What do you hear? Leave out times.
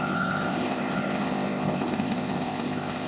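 Rescue helicopter's rotor and engine drone, steady and growing gradually louder as it comes in.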